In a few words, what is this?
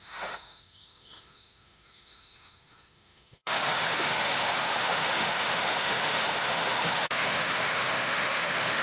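stream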